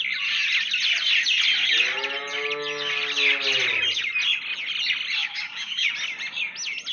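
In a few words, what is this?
birds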